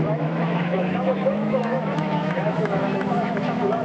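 Motorcycle-engined carcross buggies running past on a dirt track, their engine note rising a little mid-way, with a voice heard underneath.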